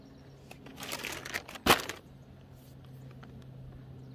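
Crinkling and rustling, then one sharp knock a little before two seconds in, over a faint steady low hum.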